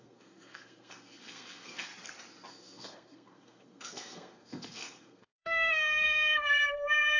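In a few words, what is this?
cat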